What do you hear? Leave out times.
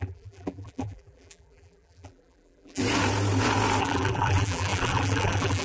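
Bajaj FX10 food processor's mixer-grinder jar wet-grinding soaked poppy seeds, almonds and fennel into a paste.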